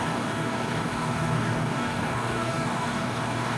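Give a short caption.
Metal lathe starting up.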